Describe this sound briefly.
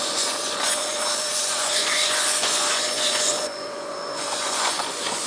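Canister vacuum cleaner running steadily with a high motor whine. Its nozzle, fitted with taped-on drinking straws, sucks dust from bins of screws.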